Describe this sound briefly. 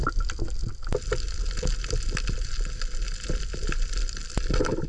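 Water gurgling and sloshing around an underwater camera, with many short knocks and clicks.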